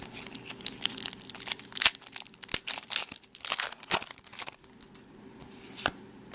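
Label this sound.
foil wrapper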